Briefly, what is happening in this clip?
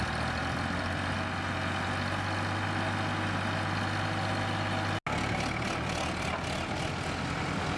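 Farmtrac tractor's diesel engine running steadily while pulling a loaded mud trolley.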